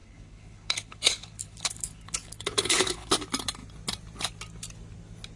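Aluminium pressure cooker lid being fitted and locked onto the pot: a run of metal clicks and clanks, with a scraping sound about two and a half seconds in as the lid is seated and turned, then the handles brought together.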